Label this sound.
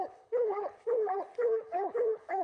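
dog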